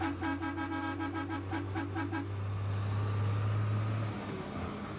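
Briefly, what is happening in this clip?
Tractor engine running on the road, heard from inside the cab, with its low drone swelling and easing several times.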